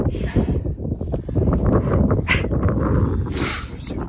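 Wind buffeting the microphone in a heavy, uneven rumble, with a couple of short scraping or crunching noises, one about two and a half seconds in and one near the end.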